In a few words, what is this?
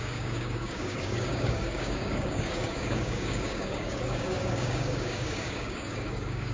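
wind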